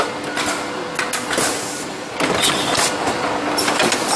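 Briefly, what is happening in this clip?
Electro-hydraulic toe lasting machine working the toe of a shoe upper over the last: a run of sharp mechanical clicks and clacks from its pincers and wipers clamping.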